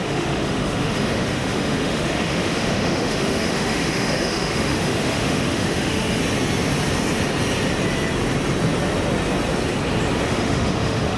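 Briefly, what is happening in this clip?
Hong Kong double-decker tram heard from on board: a steady rumble of wheels on rails and running gear, with faint brief high squeals now and then.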